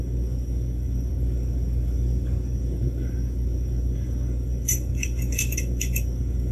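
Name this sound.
camshaft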